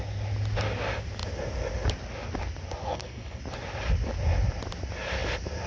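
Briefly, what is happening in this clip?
Footsteps of a person walking on concrete sidewalk and driveway, an irregular run of light steps.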